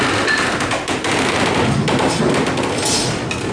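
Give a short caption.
Steamed Douglas fir and the wooden bending jig creaking and crackling under strain as the long lever arm is pushed round the form, a steady rough noise broken by many sharp clicks and knocks.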